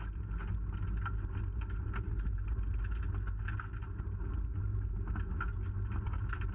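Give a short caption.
1997 Hyundai Excel SOHC rally car heard from inside the cabin, its four-cylinder engine running hard under load on a dirt stage. Steady tyre and road rumble runs underneath, with scattered short clicks through it.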